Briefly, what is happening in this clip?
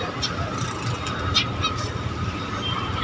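Jumbo zebra finches giving a few short, high calls in the aviary, with faint scattered clicks over a steady faint background hum.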